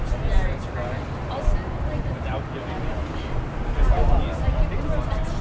Wild Goose Meeting House, N Tejon St, Colorado Springs, CO, USA - Wild Goose Meeting House
Cars and conversation outside of the Wild Goose. Eating and drinking noises can also be heard. Recorded with ZOOM H4N Pro with a dead cat.
14 May 2018